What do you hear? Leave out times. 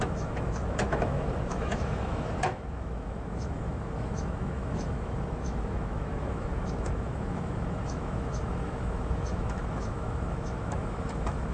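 Hand work on the fan hub of an air-conditioner condensing unit: a few sharp metal clicks and knocks.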